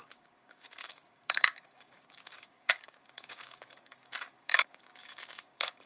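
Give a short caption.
A paper cocoa-mix packet rustles as powder is shaken into a glass.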